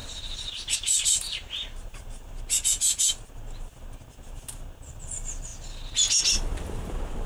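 Blue tits calling: three short bursts of rapid high notes, about half a second in, two and a half seconds in and near the end, with fainter thin high calls between them.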